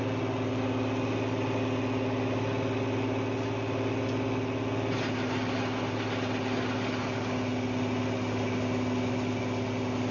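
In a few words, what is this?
combine harvester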